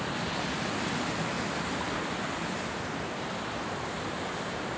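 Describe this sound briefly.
Waterfall close by: a steady rush of whitewater pouring over a rock ledge.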